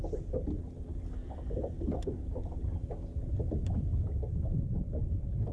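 Steady low rumble of wind on the microphone aboard a bass boat, with two light clicks about two and three and a half seconds in.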